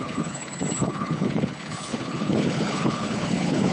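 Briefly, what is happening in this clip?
Automated side-loader garbage truck.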